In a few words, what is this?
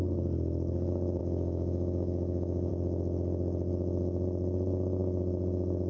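car engine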